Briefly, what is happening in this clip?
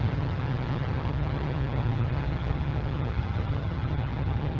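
Falcon 9 rocket's nine Merlin 1D first-stage engines at full thrust just after liftoff: a steady, dense rush of noise with a heavy low rumble.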